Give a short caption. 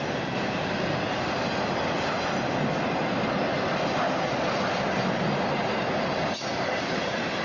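Freight train of tank cars and hopper cars rolling past at speed: steady noise of steel wheels on the rails.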